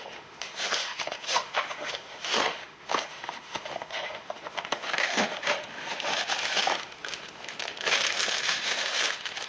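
Cardboard blind box being opened by hand: a run of sharp crackles and rustles. Then a black foil bag taken from inside it crinkles more steadily from about seven and a half seconds in.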